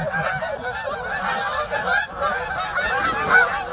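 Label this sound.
goose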